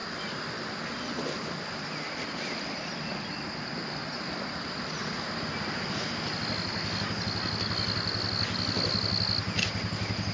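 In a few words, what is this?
engine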